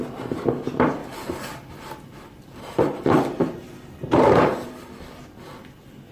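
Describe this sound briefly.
Spatula stirring thick cake batter in a ceramic mixing bowl: soft scraping with irregular knocks against the bowl.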